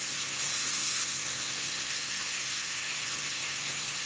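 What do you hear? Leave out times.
Compressed air hissing steadily as it is fed through a loosely fitted, unsoldered copper inlet pipe into a brass model twin-cylinder engine being test-run.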